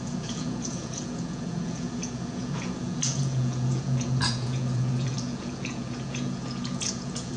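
Close-miked chewing of fried chicken, with many small wet smacks and crisp clicks scattered throughout. A low steady hum rises for about two seconds around the middle.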